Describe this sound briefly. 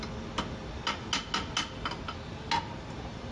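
Small hammer tapping on metal parts.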